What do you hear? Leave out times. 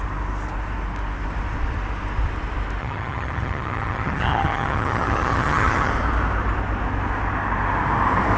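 Road traffic.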